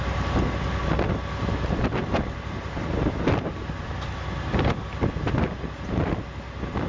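Gusty wind buffeting the microphone on an open ferry car deck, in uneven surges, over a steady low drone from the ship.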